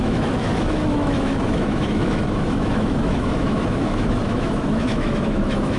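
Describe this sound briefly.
BMW E36 coupe's engine heard from inside the cabin under hard track driving, its pitch climbing slowly under acceleration and dropping again at lifts and gear changes, over steady wind and road noise.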